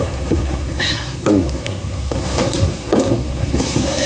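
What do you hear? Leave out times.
A hand pressing a ball of modelling clay flat into a disc on a tabletop.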